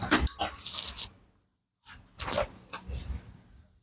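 Metal hand tools set down with a clatter and a brief high metallic ring, then a second bout of clinks and knocks about two seconds later.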